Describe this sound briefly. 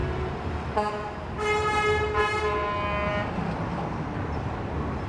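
Tow truck horns honking.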